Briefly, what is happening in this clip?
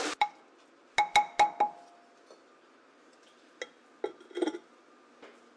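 A spoon clinks and scrapes against a clay rice pot during stirring, a few strikes ringing briefly.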